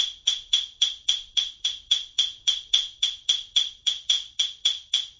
Sound effects > Other
Glass applause 6
applause, cling, clinging, FR-AV2, glass, individual, indoor, NT5, person, Rode, single, solo-crowd, stemware, Tascam, wine-glass, XY